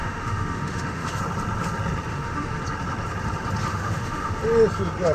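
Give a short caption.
Steady low hum of an idling boat engine.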